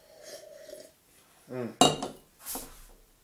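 A stemmed tulip glass of beer set down on a wooden bar top about two seconds in, giving one sharp clink, the loudest sound here, followed by a softer rub as it settles. Before it, a faint sip of beer and a murmured "mm".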